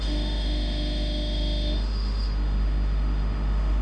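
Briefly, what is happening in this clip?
CNC lathe machining a brass workpiece.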